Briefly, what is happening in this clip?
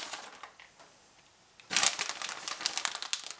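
Crinkling and rustling as shredded cheese is shaken out of its bag into a mixing bowl of riced cauliflower, in three spells of handling.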